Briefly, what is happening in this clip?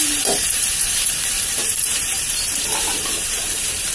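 Onion masala frying in a steel kadai over a wood fire, sizzling steadily, while a metal spatula stirs and scrapes against the pan at intervals.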